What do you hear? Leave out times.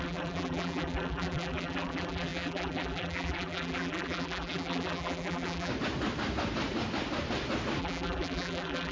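Reading 2102, a T-1 class 4-8-4 steam locomotive, running under way: a rapid, even beat over a constant hiss of steam.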